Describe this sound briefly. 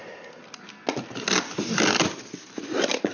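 Cardboard shipping box being opened by hand, its taped flaps torn and pulled back.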